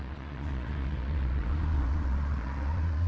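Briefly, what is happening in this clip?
A car passing on the street.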